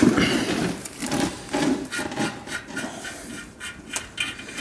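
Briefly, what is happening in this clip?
Irregular clinks, knocks and rubbing of a brake rotor and hand tools being handled: the rotor is set down on the floor and later lifted and slid onto the front wheel spindle.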